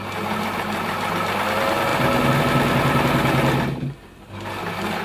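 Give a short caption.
1972 Elna Supermatic SU 62C sewing machine sewing a zigzag stitch through cloth.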